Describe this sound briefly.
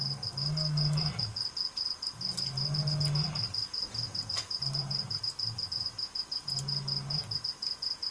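Lion roaring.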